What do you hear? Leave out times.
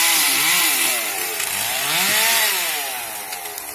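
Chainsaw cutting a tree branch.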